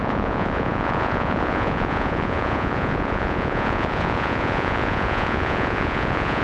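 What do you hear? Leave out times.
Steady wind noise buffeting the microphone of a GoPro action camera on a moving Yamaha Tricity scooter, with the ride's road noise underneath.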